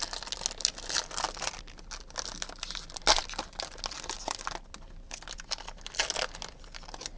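Printed foil wrapper of a 2018 Topps Gallery baseball card pack being torn open and handled, crinkling and crackling continuously, with sharper crinkles about 1.5, 3.5 and 6.5 seconds in.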